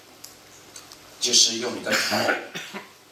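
A man's voice after a quiet pause, heard for about a second and a half starting near one and a half seconds in, followed by a single sharp click near the end.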